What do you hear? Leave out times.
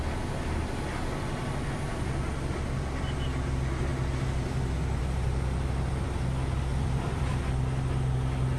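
Truck's diesel engine running steadily under way, heard from inside the cab, with a constant low hum and road noise.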